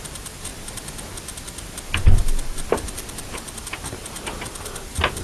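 A single heavy thump about two seconds in, then two lighter knocks, over a faint, steady, rapid ticking.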